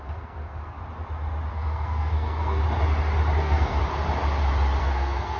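A motor vehicle passing by, its engine and tyre noise swelling to a peak midway and then fading, over a steady low rumble.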